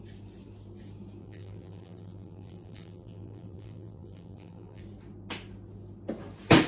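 Spice shaker being shaken over salmon on a sheet pan: faint, quick, irregular rattles. Near the end come a few knocks, the loudest a sharp clack about a second before the end.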